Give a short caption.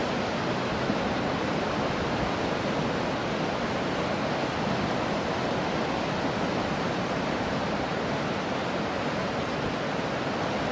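Baltic Sea surf breaking on a sandy beach: a steady, continuous wash of waves.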